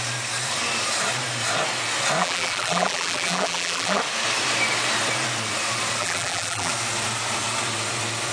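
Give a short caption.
1972 Pontiac GTO's Pontiac V8 idling steadily.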